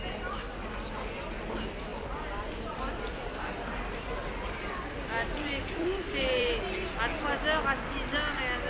Porto, R. de S. Catarina - bells
bells at 16:00